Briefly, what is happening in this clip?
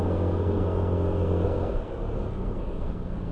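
Motorcycle engine on a track ride.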